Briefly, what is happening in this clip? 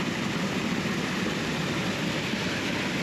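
Small waterfall pouring over a rock ledge into a stream, a loud, steady rush of water.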